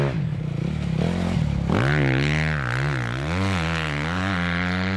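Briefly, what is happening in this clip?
Honda CRF250R four-stroke single-cylinder engine revving up and dropping back again and again under hard riding, the pitch rising and falling with each burst of throttle.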